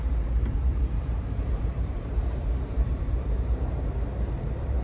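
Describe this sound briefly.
Low, steady rumble inside a car's cabin.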